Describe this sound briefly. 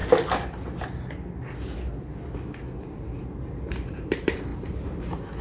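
Small plastic toy kitchen pieces (pots, lids and toy stove tops) being handled and set down, giving scattered light plastic clicks and taps.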